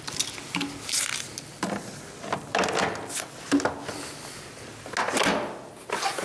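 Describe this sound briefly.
Scattered clicks and knocks from a double-hung window's lower sash being handled, tilted back into its frame and slid up in its tracks.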